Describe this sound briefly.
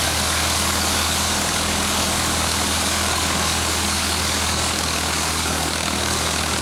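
Piper Archer's four-cylinder Lycoming engine idling with the propeller turning: a steady low drone with an even hiss over it.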